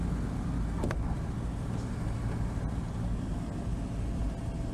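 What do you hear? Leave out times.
DC-3's radial engines running at low power while the plane taxis, heard from inside the cabin as a steady low rumble.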